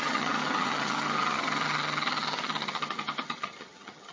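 1920s Bing toy vertical steam engine, fired by a methylated spirit lamp, running with a rapid, even chuffing beat that grows fainter over the last couple of seconds.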